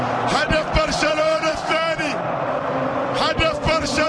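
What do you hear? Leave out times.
A football commentator's excited, drawn-out shouts, several in a row with falling pitch, over a stadium crowd cheering a goal.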